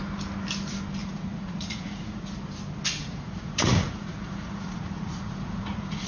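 Palm leaves rustling and clicking as they are handled and bent by hand, in short scattered bursts, with one sharp knock about three and a half seconds in. A steady low hum runs underneath.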